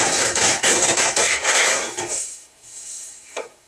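A sheet of paper rasping and sliding against a paper cutter's board as it is trimmed and repositioned, for about two and a half seconds, then one light click near the end.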